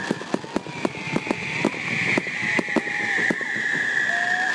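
Fireworks going off in quick succession: a rapid string of sharp bangs, about two to three a second. From about a second in, a high whistle runs under them, slowly falling in pitch.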